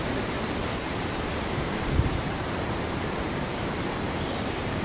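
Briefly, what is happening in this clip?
Steady rushing of a stream and waterfall below the bridge, an even hiss of flowing water.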